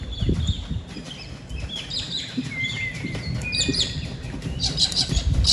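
Small birds chirping: a string of short high whistled notes and quick pitch glides, growing busier near the end.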